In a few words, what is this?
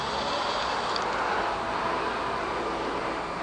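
cordless driver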